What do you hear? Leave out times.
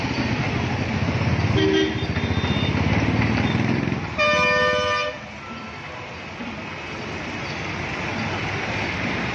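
Busy road traffic.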